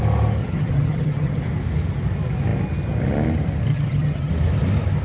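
Classic car engines running at low speed as the cars crawl past in a queue, a steady low rumble.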